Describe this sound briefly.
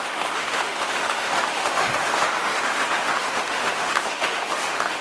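An audience in a hall applauding, steady clapping of many hands.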